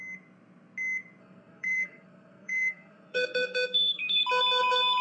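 Hospital patient monitor beeping evenly about once a second, four times. About three seconds in it breaks into a louder alarm of rapid, multi-pitched beeps, and a steady flatline tone joins a second later, signalling that the patient's heart has stopped.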